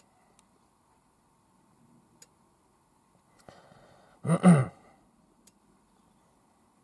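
A man's short voiced sigh about four and a half seconds in. Faint scattered clicks and ticks sound at other times.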